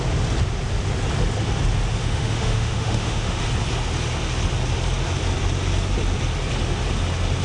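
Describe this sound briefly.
Inside the cab of a 4x4 fording a river: the engine's low drone runs under a steady rush of water splashing against the vehicle.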